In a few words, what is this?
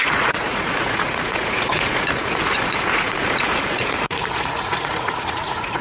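frying pan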